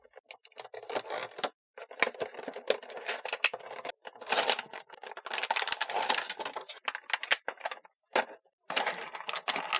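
Clear plastic toy packaging crinkling and crackling as it is opened and handled, in irregular bursts with sharp clicks and brief pauses.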